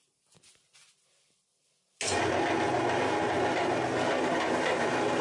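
An electric meat grinder switches on about two seconds in and runs steadily with a loud mechanical rattle and hum. Before that there are only a few faint clicks of plates being set down.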